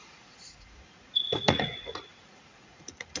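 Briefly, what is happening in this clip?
Light handling clicks and knocks of a screwdriver and a green-and-yellow earth wire being picked up and pushed into a DIN-rail earth terminal block.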